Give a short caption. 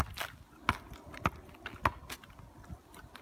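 A basketball bouncing on an asphalt court, giving sharp knocks at uneven intervals, with footsteps and some voices now and then.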